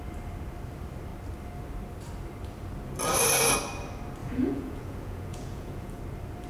drying clothes by night
genovas interior cour by night